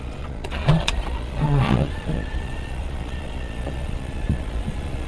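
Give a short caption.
Electric motor of a Toyota Innova Hycross's panoramic sunroof whirring as the glass panel slides open.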